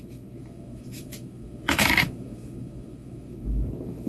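Metal kitchen utensils being handled on a table: a few light clicks, then a sharp metallic clink about two seconds in, and a soft low bump near the end.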